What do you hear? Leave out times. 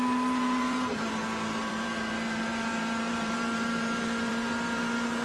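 Alfa Romeo 147 GTA race car's 3.2-litre V6 heard from inside the cabin under hard acceleration.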